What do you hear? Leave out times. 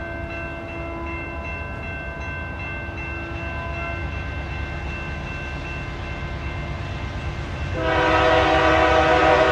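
Distant CN freight locomotive's air horn sounding as the train approaches.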